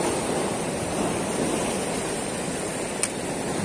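Sea surf washing and breaking over shoreline rocks, a steady rushing noise. A single sharp click sounds about three-quarters of the way through.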